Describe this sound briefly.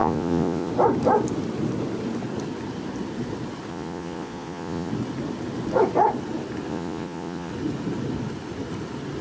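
Thunderstorm.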